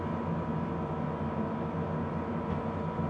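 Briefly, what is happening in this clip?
Steady machine hum and rushing noise with a constant high whine, unchanging throughout.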